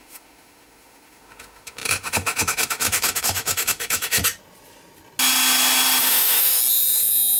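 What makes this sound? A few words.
hand file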